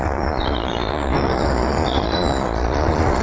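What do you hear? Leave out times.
Steady low background noise, with a few faint, brief bird chirps now and then.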